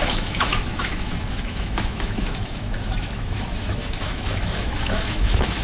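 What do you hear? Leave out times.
Water trickling and dripping while a wet, shampooed Labrador is rubbed down by hand.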